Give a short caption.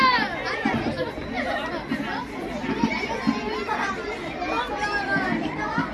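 A crowd of spectators talking and calling out over one another, with many high children's voices shouting and chattering.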